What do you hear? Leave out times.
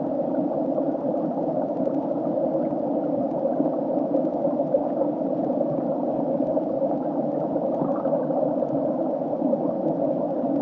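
Creek water flowing and gurgling, heard through an underwater camera's waterproof housing as a steady, muffled rushing hum.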